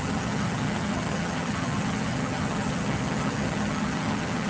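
Forklift engine running steadily at idle, an even low hum that holds unchanged.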